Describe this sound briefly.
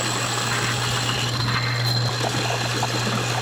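Metal lathe boring out the centre bore of a round adapter plate: the motor runs with a steady low hum under the even hiss of the cutting tool taking a continuous cut, with a few brief dips in level.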